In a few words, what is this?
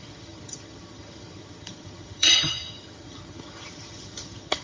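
fork on plate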